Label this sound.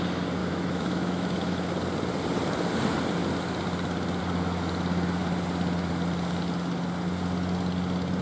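boat engine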